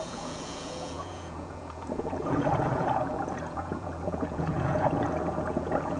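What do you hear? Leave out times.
Scuba diving regulator breathing underwater: bubbling, gurgling exhales.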